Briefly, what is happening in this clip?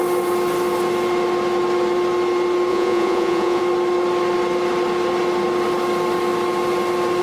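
Wood lathe running with a turning gouge cutting a spinning wooden knife-handle blank, over a steady motor whine that holds one pitch throughout.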